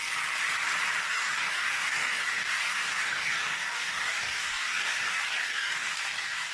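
Pieces of fish frying in hot palm and vegetable oil: a steady sizzle that starts suddenly as the fish goes into the oil, then eases slightly.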